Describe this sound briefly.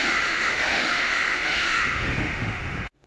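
Passenger train approaching and passing through the station at speed.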